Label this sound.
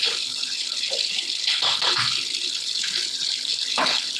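boiling water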